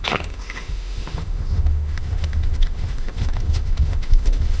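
Gloved fingers handling a miniature brass lighter at close range: a short scrape about a third of a second in, then many small metal clicks and the rubbing of rubber gloves.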